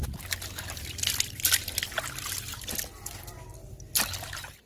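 Cut potato sticks being washed by hand in a steel bowl of water: water sloshing and trickling with small clicks. It stops shortly before the end.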